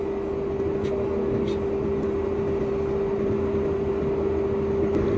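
John Deere R4060 self-propelled sprayer running, heard from inside the cab with the air-conditioning fan on and the temperature set as low as it goes: a steady drone with one constant tone running through it.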